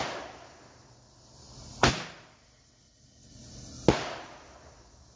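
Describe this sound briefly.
A consumer firework firing repeatedly.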